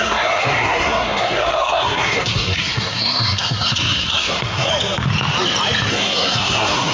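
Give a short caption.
A basketball game in a gym: the ball bouncing on the hardwood court, with indistinct voices of players and spectators throughout.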